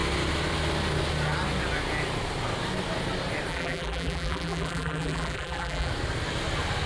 Ben St., Dongshi Dist., Taichung City - in the traditional market
Walking in the traditional market, vendors peddling, traffic sound, Brake sound, Binaural recordings, Sony PCM D100+ Soundman OKM II
19 September 2017, 07:30